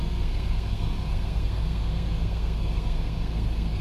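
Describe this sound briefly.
Cessna 172's piston engine and propeller droning steadily in cruise, heard from inside the cabin.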